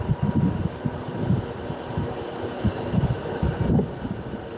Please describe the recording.
Sound effects > Vehicles
tram passing distant occasional wind
Tram passing by at a distance with occasional wind distorting the recording. Recorded approximately 50 meters away from the tram tracks, using the default device microphone of a Samsung Galaxy S20+. TRAM: ForCity Smart Artic X34
tram, transport, urban